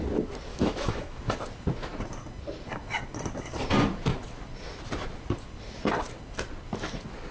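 Butcher's knife and raw beef steaks on a plastic cutting board: scattered light knocks and clicks as the blade trims the meat and the steaks are moved, with the sharpest knocks about four and six seconds in.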